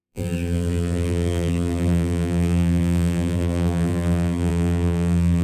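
Steady road-vehicle noise while riding in traffic: a continuous low motor hum mixed with rushing wind and road noise. The sound cuts out completely for a fraction of a second at the very start.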